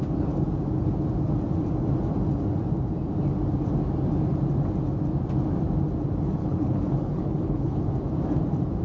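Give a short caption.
Steady low cabin drone of a Boeing 737-900 in descent, from its CFM56-7B turbofan engines and the air rushing past, heard inside the cabin from a window seat beside the wing. It holds even throughout, with no change in pitch or level.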